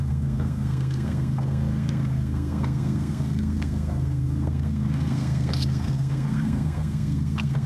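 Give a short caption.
Water splashing and swishing along the hull of a small sailing dory under way, in short irregular splashes over a steady low hum.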